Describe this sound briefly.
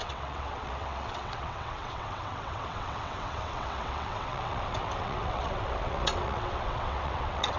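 Shallow brook water running and trickling over stones and debris at a culvert blockage, with a low steady rumble beneath. There are a few sharp clicks as a long-handled tool knocks against stones in the stream bed.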